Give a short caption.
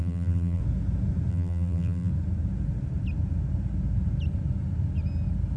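A few soft water splashes and drips.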